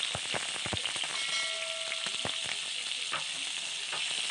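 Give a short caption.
Sliced onions sizzling loudly in hot oil in a nonstick kadhai, just added to the pan. The clicks and scrapes of a wooden spatula stirring them run through the sizzle.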